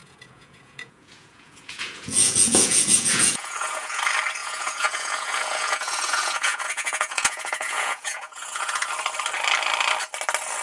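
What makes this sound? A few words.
wire brush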